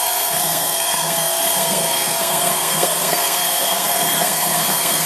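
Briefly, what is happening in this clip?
Electric hand mixer running, its beaters working powdered sugar into browned butter and cream in a glass bowl.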